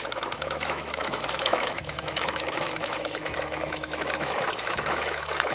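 Hard plastic toy dump truck, loaded with a second toy truck, dragged on a string over gravel and dirt: a dense, continuous crunching rattle of plastic wheels and body on small stones.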